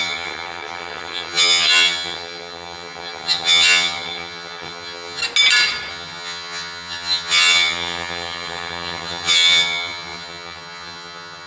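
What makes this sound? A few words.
crossing bell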